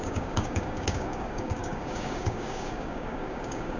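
Computer keyboard being typed on: faint, irregular keystrokes, most of them in the first second, with a few more clicks near the end.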